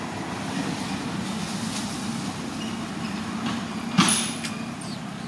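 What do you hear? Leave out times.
A motor vehicle's engine running steadily as a low hum.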